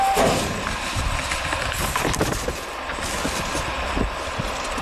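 Steady background noise with a low rumble and a few faint clicks, and a brief tone right at the start.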